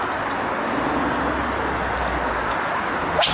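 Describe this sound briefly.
A light spinning rod whipping through the air on a cast.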